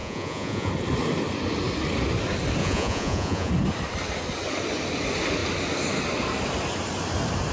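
Ocean surf washing and breaking against the jetty's rocks, with wind buffeting the microphone in a steady low rumble; a brief louder gust or thump comes about three and a half seconds in.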